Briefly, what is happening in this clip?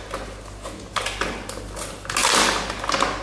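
Foil-lined plastic snack pouch crinkling and crackling as its top strip is torn off and the bag is pulled open by hand, in a series of sharp irregular bursts.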